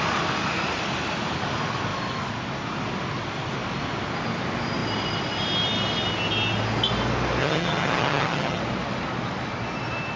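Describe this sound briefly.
Busy city street traffic: motorcycles, minibuses and cars passing with engines running, over a steady road noise.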